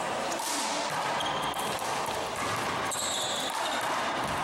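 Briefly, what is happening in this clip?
One-wall handball rally: the small rubber ball slaps against the wall and bounces on a hardwood gym floor, with sneakers squeaking briefly a few times as the players cut and run.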